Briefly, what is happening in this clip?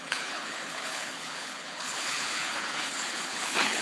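Ice hockey play: a steady hiss of skates scraping the ice.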